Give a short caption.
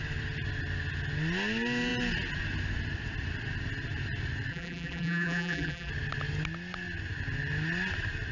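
Snowmobile engine riding on snow, its pitch rising and falling in short throttle swells.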